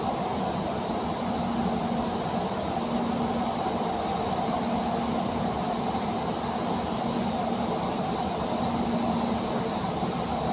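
Doha Metro Gold Line train running at speed through a tunnel, heard from inside the front car: a steady rumble of wheels and track with a faint hum.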